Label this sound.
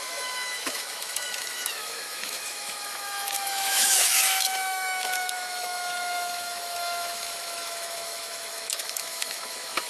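spray can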